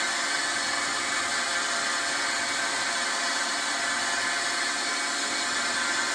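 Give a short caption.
Milling machine spindle running steadily, spinning a wiggler edge finder, a continuous machine whir with many fixed tones.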